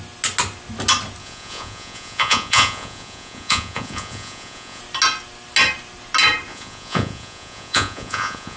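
A torque wrench clicking on the bolts of an oil pump cover, a dozen or so sharp metallic clicks at uneven intervals, sometimes in pairs. The cover is being tightened down over Plastigage strips to measure the pump gears' clearance.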